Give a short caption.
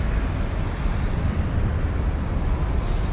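City traffic noise: a steady low rumble of road vehicles.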